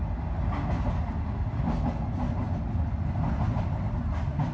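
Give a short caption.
A moving sightseeing train's wheels running on the rails: a loud, steady rumble with irregular clicks and knocks, heard inside the carriage and made louder as the train runs through a tunnel.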